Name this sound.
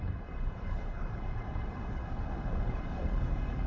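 horn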